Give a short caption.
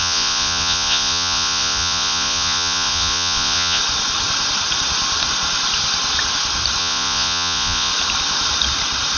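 Waterfall and stream water rushing steadily.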